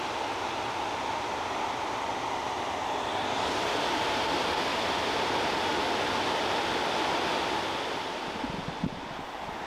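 Steady rush of white water pouring over a river's falls and rapids, growing louder a few seconds in and easing off near the end, with a soft low thump shortly before it ends.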